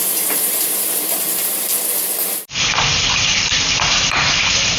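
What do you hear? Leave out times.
A steady hiss.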